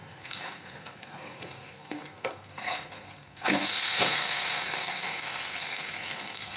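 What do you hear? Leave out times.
Uttapam on a hot dosa pan, with a wooden spatula scraping and tapping around it and a faint sizzle.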